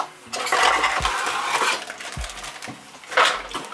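Crinkling of plastic packaging and light clattering as accessories are handled and pulled out of a cardboard box, with a louder clatter about three and a half seconds in.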